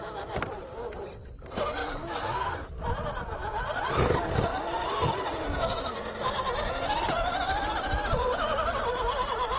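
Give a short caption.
Electric motor and gear drivetrain of an RC rock crawler whining as it climbs over rocks, its pitch rising and falling with the throttle.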